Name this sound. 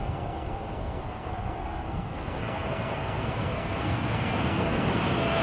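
jet engine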